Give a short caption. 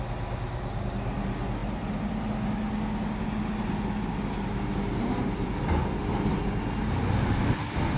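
Heavy diesel engines of a container truck and a mobile crane running steadily.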